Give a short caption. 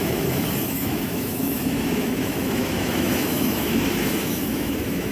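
Loaded autorack freight cars rolling past: a steady rumble and clatter of steel wheels on rail.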